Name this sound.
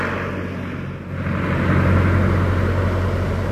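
engine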